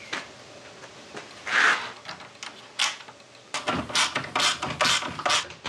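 Steel body parts scraping and clinking on a workbench, then a T-handled hand tool worked into a hole in a steel rail with a run of short scraping strokes, about two a second.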